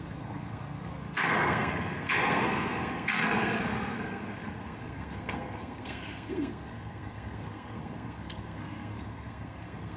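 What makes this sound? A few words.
metal bangs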